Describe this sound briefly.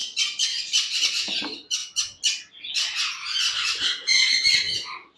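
Parrots squawking: a fast run of short, loud calls with brief gaps, as the nest box is opened.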